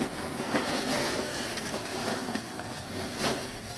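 Hands stirring and digging through polystyrene foam packing peanuts in a cardboard box: a continuous dense rustling and crackling of the foam pieces.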